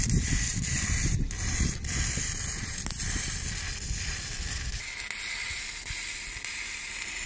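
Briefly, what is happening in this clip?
Electric arc welding on a steel rail: a steady crackling hiss from the welding arc as weld metal is laid to build up a damaged rail edge.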